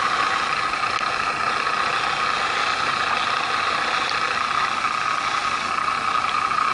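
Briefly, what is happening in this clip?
Electric drive motor and gearbox of a radio-controlled scale Toyota FJ40 whining steadily as it drives over grass. A few sharp clicks cut in.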